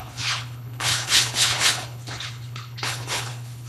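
Water and leave-in conditioner being worked into the ends of a curly wig: a series of short rustling strokes, several in quick succession, over a steady low hum.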